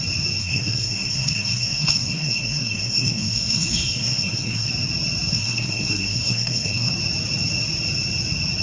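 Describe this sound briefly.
Steady high-pitched insect drone over a low rumble.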